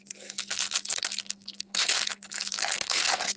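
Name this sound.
card pack wrapper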